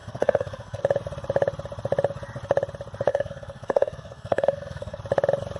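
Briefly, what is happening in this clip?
Motorcycle engine running with its exhaust blowing into a plastic bottle hung just in front of the silencer outlet, which changes the exhaust note to sound almost like a KTM bike.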